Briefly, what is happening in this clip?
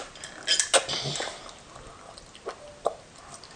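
Beef noodle soup being eaten: irregular chewing and mouth noises.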